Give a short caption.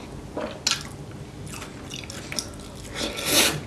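Close-up eating sounds of creamy carbonara fettuccine: a metal fork clinks and scrapes on a ceramic plate several times, between wet chewing and a few slurps of noodles.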